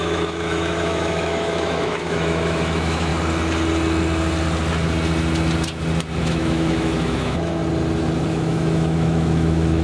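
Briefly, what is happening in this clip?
John Deere 1025R compact tractor's three-cylinder diesel engine running steadily under load while it pulls a Sweep-All lawn sweeper across the grass. The engine note changes abruptly several times, at cuts between shots.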